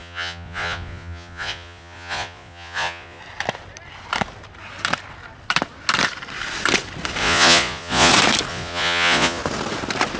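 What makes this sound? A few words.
skis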